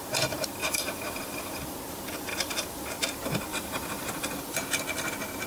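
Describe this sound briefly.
Scattered small metallic clicks and taps, some ringing briefly, from hands adjusting the aluminium planer jig's rods, bolts and fittings.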